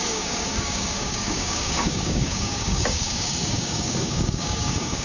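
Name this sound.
steam locomotive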